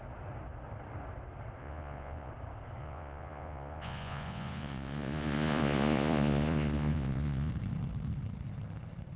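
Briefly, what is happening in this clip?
Tu-22M3 bomber's two turbofan jet engines at takeoff power as it rolls down the runway.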